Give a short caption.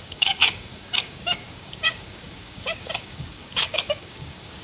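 Domestic cat chattering at birds.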